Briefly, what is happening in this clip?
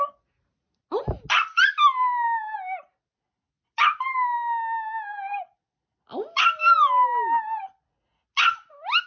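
White Pomeranian howling: a string of about eight drawn-out howls, each sliding down in pitch, the later ones shorter and wavering.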